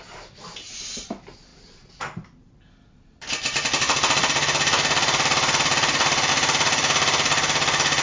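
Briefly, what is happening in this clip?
A hand-powered air pump pushing air into a tank in about six even strokes, each a short hiss.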